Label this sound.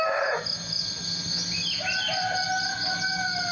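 rooster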